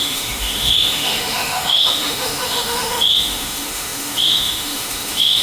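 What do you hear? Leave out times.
Outdoor wildlife chirping.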